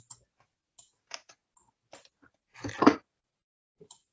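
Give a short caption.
Irregular clicks and taps of a computer mouse and keyboard being worked, heard over a video call.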